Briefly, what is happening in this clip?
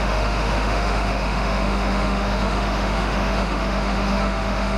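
Caterpillar 3126 7.2-litre inline-six turbo diesel in a Chevrolet C7500 truck, running steadily at idle.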